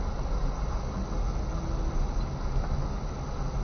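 Car driving on a dirt road, heard from inside the cabin: a steady low rumble of the engine and tyres on the unpaved surface.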